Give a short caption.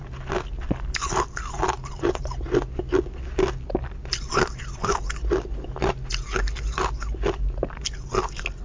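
Hard ice cubes bitten and crunched between the teeth, close-miked on a clip-on lapel microphone.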